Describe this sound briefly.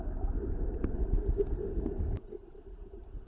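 Muffled underwater rumble and gurgling picked up by a camera submerged in its waterproof housing, mostly deep.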